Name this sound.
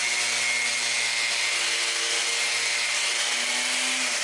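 power tool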